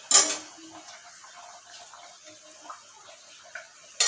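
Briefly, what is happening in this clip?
Steel ladle set down in a small steel bowl with two sharp metallic clinks.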